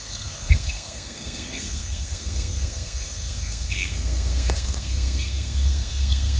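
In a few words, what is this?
guinea fowl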